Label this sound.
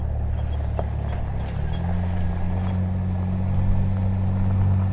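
jeep engine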